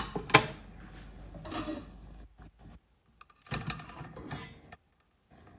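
Kitchen utensils clattering against dishes: two sharp clinks about half a second apart near the start, then softer handling noise broken by short silences.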